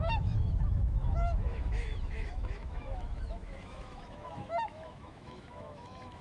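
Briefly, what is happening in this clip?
A large flock of swans and geese calling.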